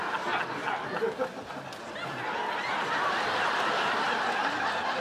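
A studio audience laughing, dipping slightly about one and a half seconds in and swelling again.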